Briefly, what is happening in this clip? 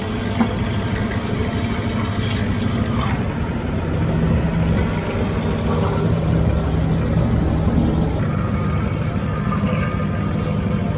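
Longtail boat engine running steadily, heard from on board.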